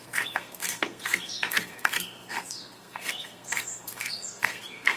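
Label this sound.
knife chopping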